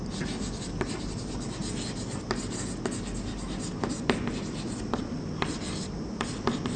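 Chalk writing on a blackboard: faint scratching of the chalk across the board, with irregular sharp taps as it strikes the surface, roughly one or two a second.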